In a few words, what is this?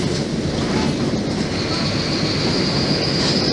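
bus engine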